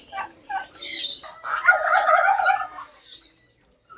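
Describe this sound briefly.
Farm birds calling.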